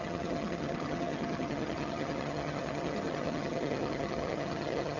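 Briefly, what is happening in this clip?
Small benchtop metal lathe running steadily, turning a metal exhaust tube held in its chuck as the cutter is fed in by hand. The motor and gear drive give a steady hum of several tones.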